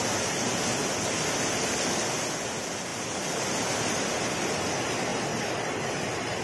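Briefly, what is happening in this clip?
Waterfall pouring into a pool.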